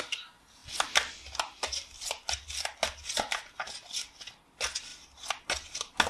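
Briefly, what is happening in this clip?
A tarot deck being shuffled overhand by hand.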